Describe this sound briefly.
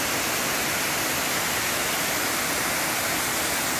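Savica waterfall pouring into its plunge pool.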